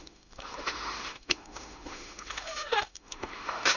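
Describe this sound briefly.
Close-miked eating sounds: chewing luchi, deep-fried puffed flatbread, with chicken curry eaten by hand. Irregular wet chewing, crunching and mouth smacks, scattered with sharp clicks.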